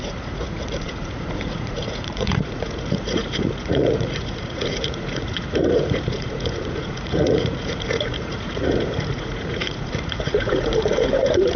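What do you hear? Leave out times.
Underwater reef sound picked up by a diving camera: a steady hiss with a few sharp clicks.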